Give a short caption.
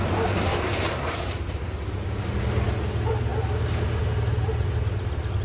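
Chevrolet Impala sedan driving slowly up a street and pulling to a stop, its engine and tyres a steady low hum.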